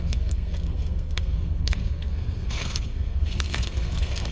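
Plastic wrapper of a rice ball crinkling in a toddler's hands in short scattered crackles as she eats, over a steady low hum in the car cabin.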